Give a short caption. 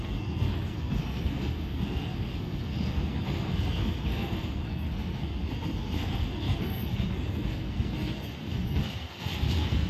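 Covered car-carrier freight wagons rolling past on the track: a steady rumble of steel wheels on rails.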